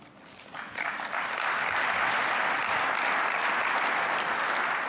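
Audience applauding, building up about a second in and fading away near the end.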